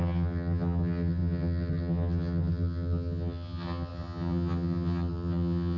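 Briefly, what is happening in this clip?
BMW R1150RT motorcycle's boxer twin engine running as the bike rides along, mixed with wind rushing over the microphone and tyres hissing on the wet road.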